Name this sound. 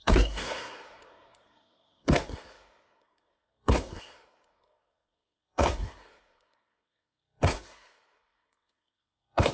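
pistol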